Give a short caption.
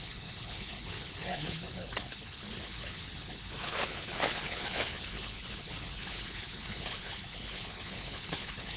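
Steady high-pitched drone of insects in the forest.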